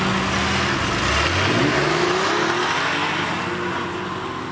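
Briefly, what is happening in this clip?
Sports car engines revving and driving past, the pitch rising and falling as they pull away and change gear.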